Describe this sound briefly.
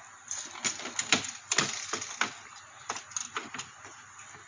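Irregular clicks, taps and scraping as hands handle an air cooler's circuit board and its wiring.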